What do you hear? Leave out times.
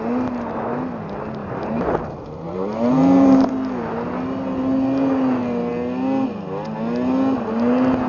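Snowmobile engine working through deep powder, its pitch wavering up and down with the throttle.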